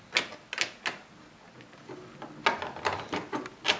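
Irregular sharp plastic clicks and taps as an H0-scale PIKO passenger coach is handled and set onto the model railway track, its wheels and coupler knocking against the rails and the locomotive. The clicks bunch together about three seconds in.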